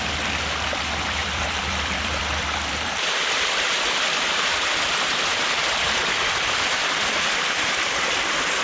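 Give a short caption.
Steady rush of flowing creek water.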